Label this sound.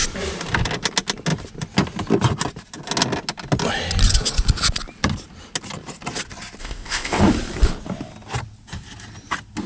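power tool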